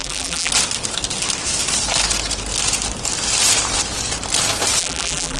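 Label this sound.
wrapper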